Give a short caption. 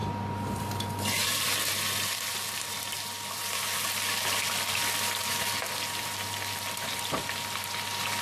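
Hot vegetable oil with fennel seeds ticking faintly in an aluminium pot.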